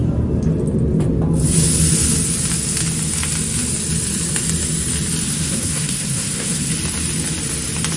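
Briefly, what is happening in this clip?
Diced meat sizzling on a large round steel griddle.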